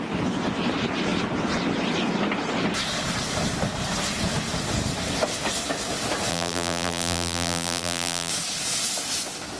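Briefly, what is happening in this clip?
Steam-hauled passenger train passing close by, the coach wheels clicking over the rail joints under a steady hiss of heavy rain and wind.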